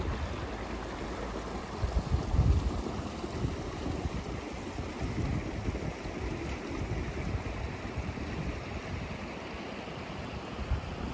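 Small mountain stream rushing steadily over rocks and a small drop beneath a plank footbridge. A few low thumps come about two to two and a half seconds in.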